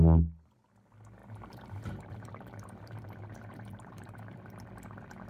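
A low C tuba note sounds and cuts off about half a second in. After a brief pause, dry ice in water bubbles steadily inside the tuba, a continuous fizzing with many small pops.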